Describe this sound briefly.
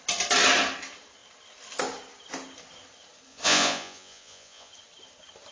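Clatter of a stainless-steel bowl and frying pan as half-cooked chicken is emptied from the bowl into the pan and worked in by hand: a few sharp metal knocks and scrapes.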